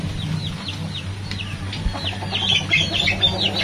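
A flock of young chickens, about three months old, peeping and clucking: many short, high, falling peeps that thin out for a moment and crowd together again in the last second and a half.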